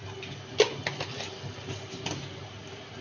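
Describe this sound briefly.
Cooking in a pan: several sharp taps of a metal spoon against the pan as spices go in, over a steady low hum.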